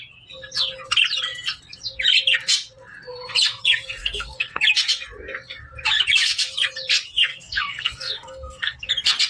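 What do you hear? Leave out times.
A flock of budgerigars chirping and chattering, many short calls overlapping with hardly a pause.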